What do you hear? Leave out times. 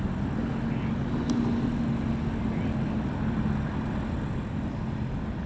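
Steady road traffic rumble.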